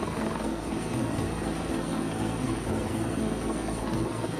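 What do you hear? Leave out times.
Helicopter lifting off and climbing away overhead, a steady loud rotor and engine sound.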